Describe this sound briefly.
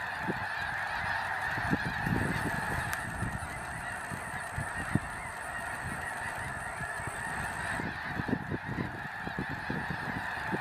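Dense, unbroken chorus of honking calls from a huge flock of snow geese overhead, with a low rumble of wind on the microphone underneath.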